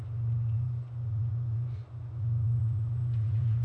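A steady low-pitched hum that holds one tone throughout, with a brief soft hiss right at the start.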